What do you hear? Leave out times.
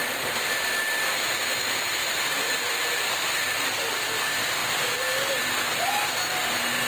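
O scale model trains running on the layout, a steady, loud noisy wash without breaks, with a crowd talking faintly underneath.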